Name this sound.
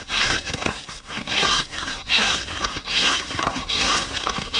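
ice saw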